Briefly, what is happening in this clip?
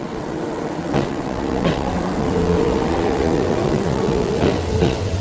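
Kintetsu 9000 series two-car electric train pulling away from a station platform and picking up speed, with a steady hum over its rumble.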